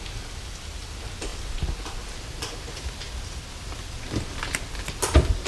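Scattered faint clicks and taps of cats' claws and paws on a hardwood floor, at irregular intervals, with a cluster and a louder knock about five seconds in.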